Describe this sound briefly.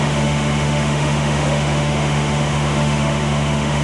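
Piston engine and propeller of a light single-engine aircraft droning steadily in cruise, heard inside the cabin.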